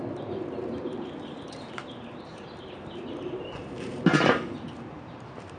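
Enamelled steel lid of a charcoal kettle grill set down onto the bowl with a brief metallic clatter about four seconds in. Birds call faintly in the background.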